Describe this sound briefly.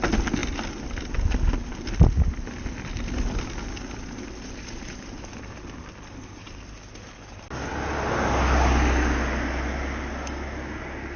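Helmet-camera sound of an electric mountain bike riding fast down a rough woodland trail: tyres on dirt and roots, with knocks, rattles and thumps as the bike hits bumps.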